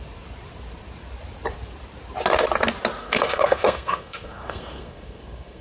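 Handling noise: a quick run of small clicks and taps from about two and a half to four and a half seconds in, over a quiet room.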